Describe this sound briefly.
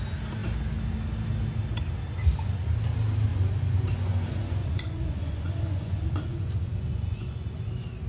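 Cutlery clinking against a bowl or plate during a meal, in light, irregular clicks over a steady low background rumble.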